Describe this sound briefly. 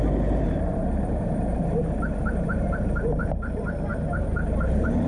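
Mahindra Scorpio SUV engine running with a steady low rumble as the vehicle turns around on a rough dirt road.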